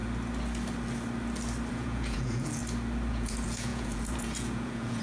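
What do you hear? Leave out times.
Hands opening a cardboard camera box.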